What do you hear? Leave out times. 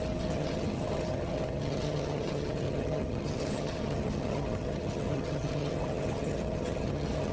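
Končar low-floor electric multiple unit running, heard from inside the passenger cabin: a loud, steady low rumble with a steady whine held at one pitch.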